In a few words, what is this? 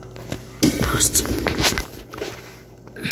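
handling noise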